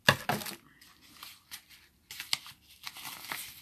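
A small package being torn open by hand: two sharp rips just after the start, then scattered crinkling and rustling of the wrapping with one sharp crackle midway.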